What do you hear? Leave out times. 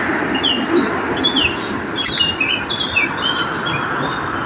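Several small birds chirping and calling, short high notes and quick whistles overlapping, over a steady background hiss.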